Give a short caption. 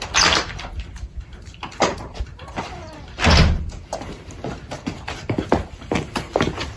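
A front door being handled.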